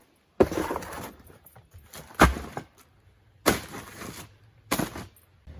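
Firewood being broken up for a fire: four sharp wooden cracks one to two seconds apart, each with a short rustling tail.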